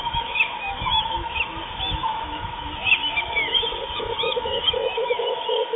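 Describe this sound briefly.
Birds calling and chirping outdoors over a steady high drone.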